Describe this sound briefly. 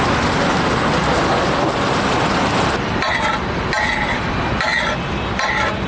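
Tawa pulav chutney sizzling steadily on a large flat iron tawa.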